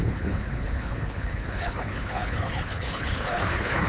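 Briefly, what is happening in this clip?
City traffic at a busy intersection: a steady din of passing buses and cars.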